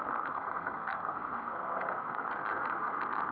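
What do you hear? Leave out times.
Bicycle rolling over a gravel road, heard from a camera fixed to the bike.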